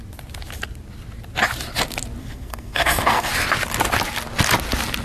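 Hardcover picture book being opened and its pages turned, paper rustling and crackling in bursts, loudest from about two and a half to four and a half seconds in.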